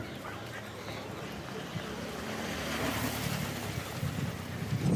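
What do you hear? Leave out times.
Outdoor street ambience in a narrow lane.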